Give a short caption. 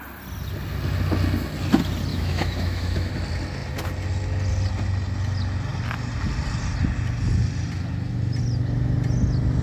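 Motorcycle engines on a mountain road.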